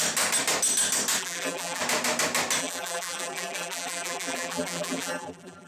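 Pneumatic air hammer driving a slapping spoon against the steel rear quarter panel of a 1968 Mustang fastback, a fast even train of light blows, about seven a second, to smooth out a low spot. The air is turned down to about 40 psi for light taps. The hammering stops about five seconds in.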